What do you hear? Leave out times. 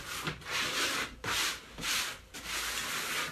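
A hand-held sanding block rubbing over a freshly painted wooden door in repeated back-and-forth strokes, wearing through the paint to give it a distressed finish.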